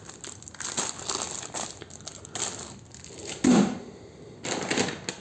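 Clear plastic packaging crinkling as it is handled. About three and a half seconds in there is a single sharp thump, the loudest sound, then a second of quiet before a plastic bag starts rustling.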